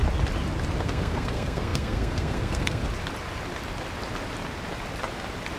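Steady rain falling, with many scattered sharp drips. A low thunder rumble dies away about two and a half seconds in.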